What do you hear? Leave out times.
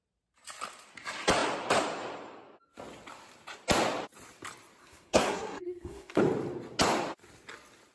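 Rifle and pistol gunshots fired in quick pairs and short strings, about two dozen in all, each with a long echo in a brick-walled indoor range, as shooters switch from the long gun to the pistol.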